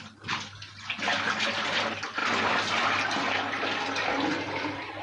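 Slimy salt wash water from cleaning catfish being poured out of a plastic basin into a plastic bucket: a splashing gush that builds about a second in and fades toward the end.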